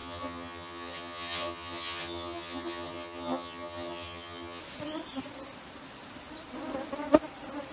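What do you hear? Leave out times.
Swarm of midges buzzing close around the microphone in a steady hum.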